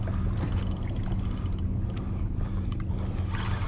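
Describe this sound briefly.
Spinning reel clicking in fast runs of ticks during a fight with a hooked fish, as line is given off the drag and the handle is cranked.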